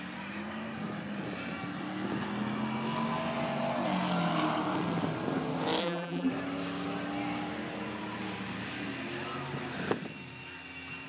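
A 2005 Pontiac GTO with a 6.0 L LS2 V8 and a 1999 Camaro Z28 with a 5.7 L LS1 V8 drag racing side by side at full throttle. The engine pitch climbs and drops back as they shift up through the gears, then fades as the cars run away down the strip. A sharp knock is heard near the start and again just before the sound fades.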